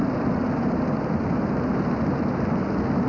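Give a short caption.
Steady drone of a car driving along a paved road: engine and tyre noise picked up from the moving car, even throughout.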